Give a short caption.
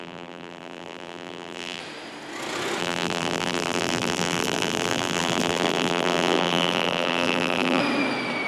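DRS Class 37 diesel locomotive, with its English Electric V12 engine, drawing a passenger train into the platform.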